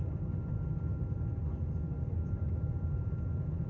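Cabin noise of a Boeing 777-200ER with GE90 engines moving slowly on the ground: a loud, steady low rumble from the engines and the rolling airframe, with a faint steady whine above it.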